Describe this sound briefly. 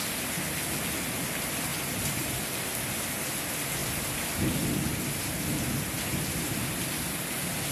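Heavy rain pouring steadily onto a fish pond's water, roofs and paving.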